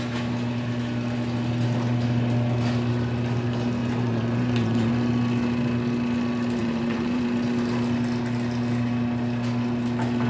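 Chain-drive garage door opener running: a steady electric motor hum with light clicking from the chain and trolley on the rail, stopping near the end.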